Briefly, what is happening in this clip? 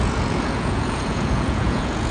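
Steady city street noise: a low, even rumble of traffic.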